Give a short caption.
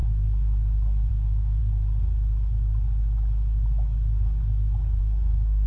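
Motorboat engine running at slow, even cruising speed: a steady deep rumble.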